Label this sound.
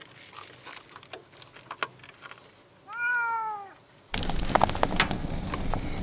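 cat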